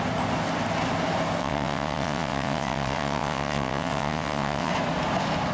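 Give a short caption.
Liebherr R974B crawler excavator running steadily under load as it works rocky spoil.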